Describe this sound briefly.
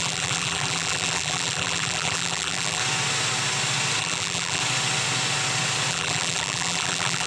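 Steady drone of machinery running unchanged: a constant hum and hiss with a few steady tones through it.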